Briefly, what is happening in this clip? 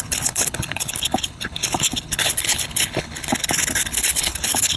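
Fine 1000-grit sandpaper rubbing on a small brass screwdriver shaft, an uneven scratchy hiss in short strokes that stops briefly now and then.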